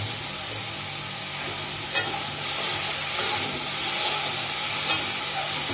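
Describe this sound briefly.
Steady sizzling of food frying in a steel kadai on a gas stove.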